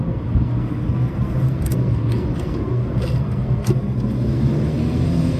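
Steady low rumble and hum, with a few short light metallic clicks from hand tools working the terminal lugs of an electrical disconnect switch.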